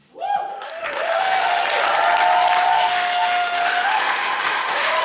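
A theatre audience bursts into loud applause about half a second in, with whoops and cheers over the clapping.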